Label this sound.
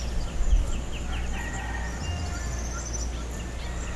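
rooster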